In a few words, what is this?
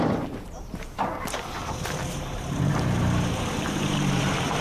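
car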